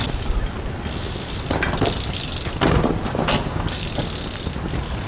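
BMX bike on concrete: a few short, sharp knocks and clacks as the rider gets back on and starts riding, a pair about one and a half seconds in and a louder pair a second later.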